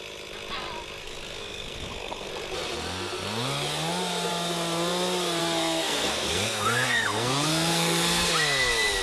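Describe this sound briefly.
Chainsaw engine revving over and over, its pitch rising and falling in quick surges.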